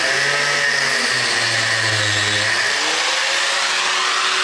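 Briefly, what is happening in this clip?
Angle grinder running and cutting into a cardboard-wrapped bundle of paper. Its motor pitch repeatedly sags and recovers as the disc bites in and eases off.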